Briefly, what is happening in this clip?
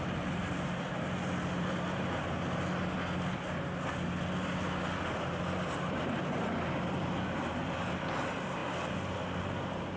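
Diesel engines of demolition excavators, a Caterpillar and a smaller tracked machine, running steadily under load, with a few light knocks.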